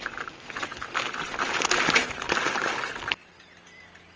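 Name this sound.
insects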